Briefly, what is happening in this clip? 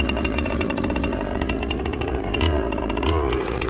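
Stock 30cc Zenoah two-stroke gas engine of a Zelos 48G RC boat running at idle.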